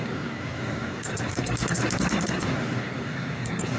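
Computer keyboard typing: a quick run of about a dozen keystrokes in a second and a half, followed by two faint clicks near the end.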